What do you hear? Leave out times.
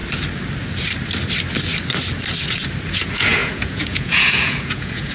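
Playing cards drawn off a deck one after another by hand.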